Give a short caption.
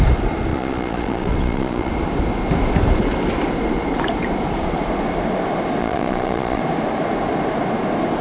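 Steady rush of river water running over a rocky, shallow bed.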